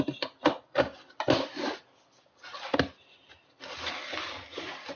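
Hands handling a 3D-printed plastic FPV box goggle with a receiver mounted on top: a run of small clicks and knocks, the sharpest about one and a half seconds in and another about three seconds in, then a short rustle near the end.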